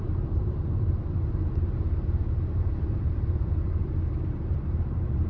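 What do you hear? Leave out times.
Steady low rumble of a car cruising at highway speed, road and driving noise heaviest in the deep bass and unchanging throughout.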